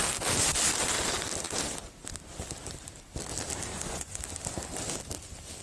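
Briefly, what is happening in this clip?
Rustling and crackling handling noise from a phone's microphone as the phone is moved about.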